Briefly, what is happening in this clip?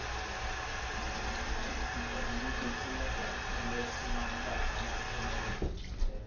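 Tap water running steadily into a stainless-steel sink while hands are washed.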